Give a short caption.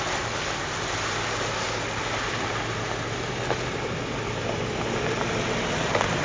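Toyota Hilux four-wheel drive creeping toward and past at low speed: a low, steady engine hum that grows a little louder as it nears, under a steady hiss.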